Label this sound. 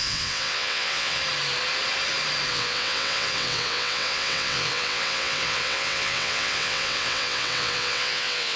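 angle grinder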